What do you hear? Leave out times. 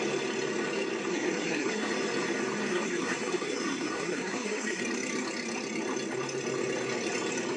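A machine running steadily with a continuous mechanical rattle and hum, unchanging throughout.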